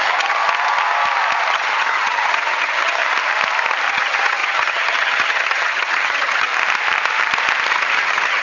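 Theatre audience applauding steadily after a dance performance has ended, a dense continuous clapping.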